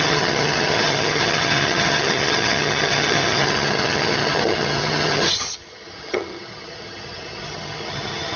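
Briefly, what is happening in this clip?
Machine spindle running steadily as a small drill bit cuts into a broken zinc-plated M4 screw in a cast aluminium router base.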